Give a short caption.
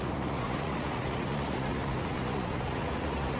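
Diesel engines of parked semi trucks idling together in a steady low drone.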